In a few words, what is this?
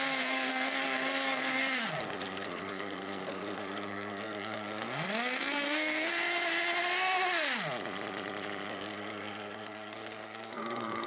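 nitro engine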